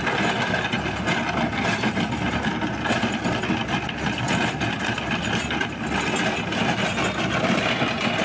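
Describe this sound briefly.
A Mahindra Sarpanch tractor's diesel engine runs steadily under load while its PTO-driven Shaktiman rotavator churns dry soil, with a continuous rattling clatter from the tiller.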